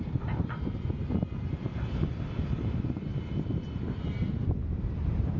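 Wind buffeting the microphone: a rough, gusting low rumble, with faint thin high tones from about two to nearly five seconds in.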